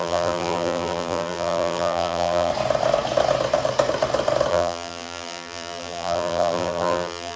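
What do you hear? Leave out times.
Stick hand blender running in a glass bowl of cupcake batter: a steady whir with a low hum and many short clicks and knocks.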